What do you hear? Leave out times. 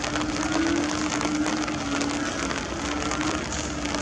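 Heavy torrential rain falling hard, a dense hiss full of fine drop impacts. A low wavering hum runs through it, broken into short segments.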